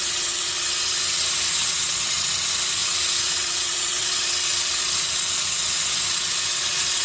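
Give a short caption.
Hitachi cordless drill spinning a polishing pad against a plastic pickguard: a steady high motor whine with a buffing hiss, buffing the pickguard to a shine.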